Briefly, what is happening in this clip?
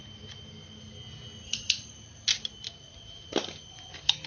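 Metal engine parts clicking and clacking as the transmission gears and shafts in the opened crankcase of a Honda Supra Fit engine are handled.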